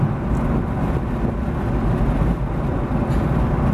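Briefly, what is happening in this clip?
Steady low rumble of road and engine noise inside a moving car's cabin.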